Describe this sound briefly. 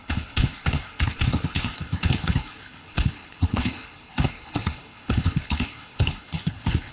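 Computer keyboard typing: irregular single keystrokes as code is entered.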